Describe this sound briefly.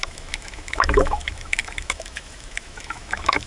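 Water sloshing and gurgling around a camera on a wooden speargun held just under the sea surface, heard through the camera's housing as a low rumble with irregular clicks and several louder surges.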